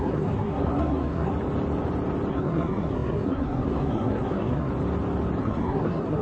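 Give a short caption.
Motorcycle engine running steadily at highway cruising speed, with wind rushing over the bike-mounted microphone.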